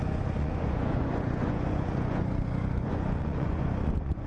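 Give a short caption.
Honda CRF four-stroke dirt bike engine running under way, its pitch rising and falling several times as the throttle is rolled on and off.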